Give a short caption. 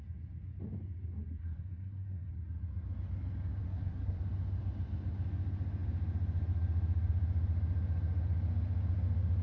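Diesel locomotives of a freight train, including a GE ES44AC GEVO, running with a steady low engine drone as they approach.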